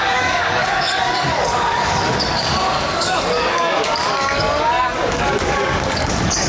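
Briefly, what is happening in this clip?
Basketball game noise on a hardwood court: a ball bouncing, sneakers squeaking, and players and spectators calling out.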